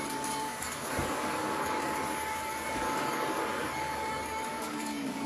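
Sanitaire commercial upright vacuum cleaner running steadily while pushed over carpet: a continuous rush of air with a thin, steady whine from the motor.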